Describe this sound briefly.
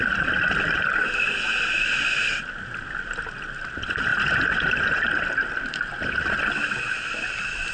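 Scuba diver breathing through a regulator, heard muffled through an underwater camera housing: slow cycles of breath.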